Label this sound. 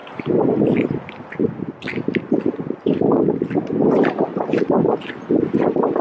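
footsteps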